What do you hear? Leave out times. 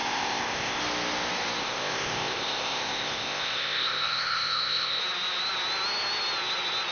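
Quadcopter motors and propellers whining steadily under loud radio hiss, heard through the FPV video downlink's audio. Their high tones waver slightly in pitch as the motors hold a hover.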